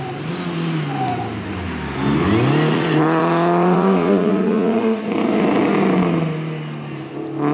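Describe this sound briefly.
Renault Clio Sport rally car's four-cylinder engine revving hard, its pitch repeatedly climbing through the gears and dropping as it lifts and brakes for corners. Heard over several passes of the car.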